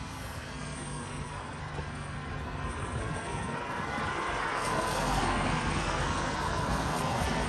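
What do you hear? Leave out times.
Road traffic on a wet street: a steady engine hum, with vehicles swishing past on wet tarmac.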